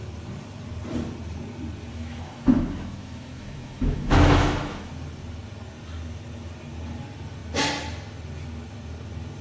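A toilet cubicle door being shut: a sharp knock about two and a half seconds in, a loud bang a second and a half later, and a lighter knock near the end.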